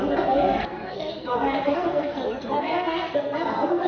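Several people talking over one another in a large, echoing hall, with a laugh about a second in.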